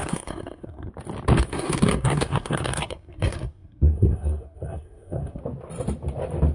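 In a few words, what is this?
plastic packaging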